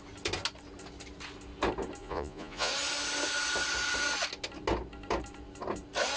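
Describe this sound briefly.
Makita cordless drill-driver backing screws out of a TV's back cover.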